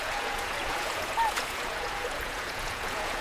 Swans on the sea, Matsalu Nature Park, Estonia
swans, waves and wind
Lääne maakond, Eesti